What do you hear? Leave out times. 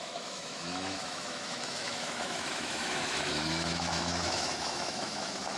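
Small engine of a children's quad bike revving in three bursts as it rounds the track.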